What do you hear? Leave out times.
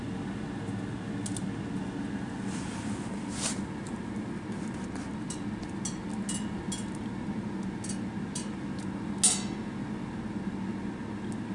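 Steady low room hum with scattered light clicks and clinks, a dozen or so spread irregularly.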